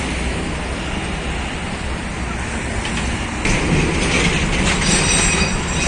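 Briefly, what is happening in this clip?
Heavy Scania trucks, one hauling an excavator on a lowbed trailer, rolling slowly towards the listener with a steady engine rumble.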